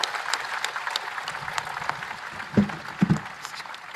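Audience applauding, the clapping dying away over the few seconds.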